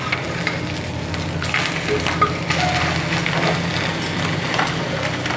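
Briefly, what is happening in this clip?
Omelette sizzling in a tri-ply stainless steel frypan.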